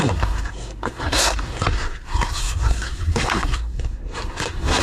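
Cardboard boxes being handled: a run of irregular scrapes and rustles as a packed box is lifted out of its carton and slid onto the cargo floor.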